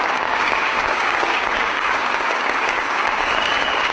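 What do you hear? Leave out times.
Audience applauding steadily and without a break, with a few high whistles rising and falling over the clapping.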